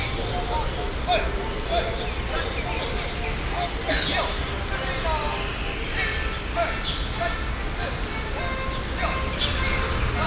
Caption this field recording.
Several kinds of birds sounded, in the park, Birds call, Healthy gymnastics, Binaural recordings, Sony PCM D100+ Soundman OKM II